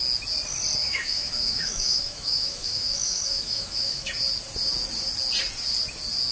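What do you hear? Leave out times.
Steady high-pitched chorus of crickets, pulsing evenly.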